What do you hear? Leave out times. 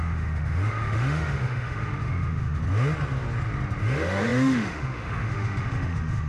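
Polaris two-stroke mountain snowmobile engine revved up and down over and over in short throttle bursts.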